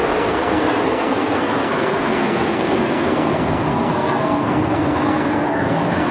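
Several dirt-track stock trucks racing under green, their engines running hard together in a steady, loud mix of engine notes that rise and fall slightly as the trucks go past.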